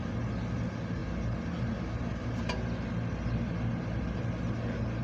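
Steady low machine hum with a constant drone, and a faint click about two seconds in.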